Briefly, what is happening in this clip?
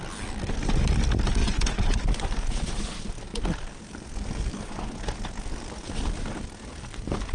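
Mountain bike ridden down a rough technical trail: a heavy low rumble of wind and tyres on the mic.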